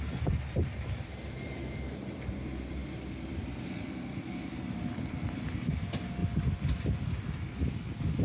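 Diesel engine of a Freightliner M2 garbage truck running as it drives off, a steady low rumble, with a couple of sharp thumps about half a second in and more low thumping near the end.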